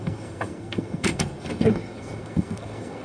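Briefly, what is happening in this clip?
Footsteps and a few sharp knocks on the aisle floor of a parked coach, over a steady low hum.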